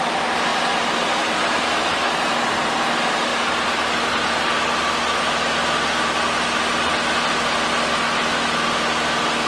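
Steady drone of a light aircraft's engine with wind noise, heard inside the cabin.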